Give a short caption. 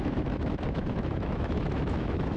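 Stock car's engine running under load through a race, heard from inside the stripped cabin, with wind buffeting the in-car microphone as a steady loud rumble.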